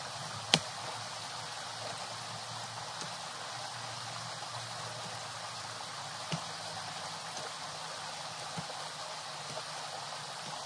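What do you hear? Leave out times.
Steady outdoor hiss with a few sharp knocks of hand digging tools striking the soil.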